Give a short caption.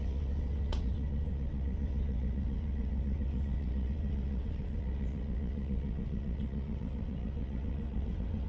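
A narrowboat's diesel engine running steadily with an even chugging rhythm.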